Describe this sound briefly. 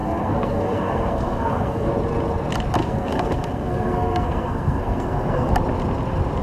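Steady wind noise on the microphone and tyre rumble from a bicycle rolling along an asphalt trail, with a few sharp clicks and rattles from the bike.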